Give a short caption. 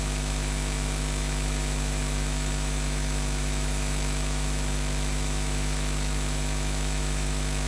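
Steady electrical mains hum: a low hum with a ladder of overtones above it and a faint hiss, unchanging throughout.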